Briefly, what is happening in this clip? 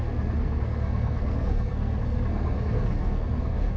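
Grumman AA-5 light aircraft's piston engine running steadily at low taxi power, heard from the cockpit as a constant low drone with a few faint ticks.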